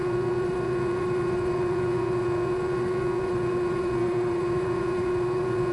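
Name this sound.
model plane motor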